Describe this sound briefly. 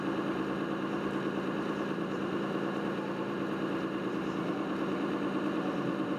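Steady engine drone from a large 1:8-scale radio-controlled model vehicle on the course.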